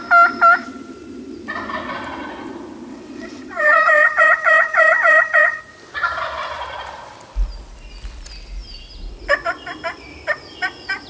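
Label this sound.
wild turkey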